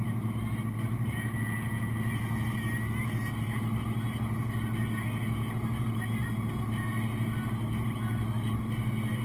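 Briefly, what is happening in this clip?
Wake boat's engine running steadily under load, a constant low hum, over the rushing and churning of the boat's wake.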